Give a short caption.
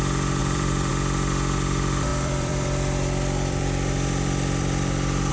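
Quincy QT-54 Pro air compressor's V-twin pump and 5 hp electric motor running steadily and smooth sounding on its first run, pumping up the 60-gallon tank.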